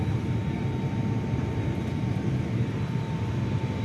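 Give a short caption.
Steady low engine rumble heard from inside a crowded bus.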